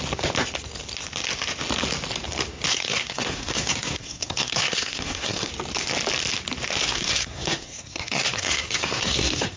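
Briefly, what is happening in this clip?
Blocks of gym chalk snapped and crushed in bare hands: sharp cracks as pieces break, amid near-continuous dry crunching as the chalk crumbles to powder.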